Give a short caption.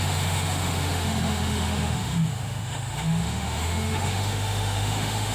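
Case 580K backhoe loader's diesel engine running steadily while working.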